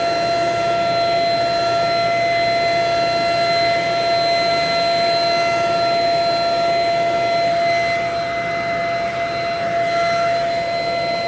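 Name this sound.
blower motor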